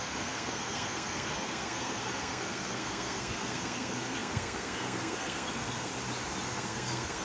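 A steady hiss, with faint, short, high cheeps from chicks scattered through it.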